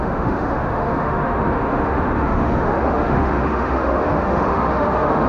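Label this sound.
bicycle ride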